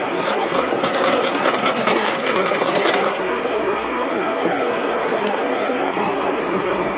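Paperback manga pages being flipped by hand: a quick run of paper flicks, about five a second, from about half a second to three seconds in, over a steady background hiss.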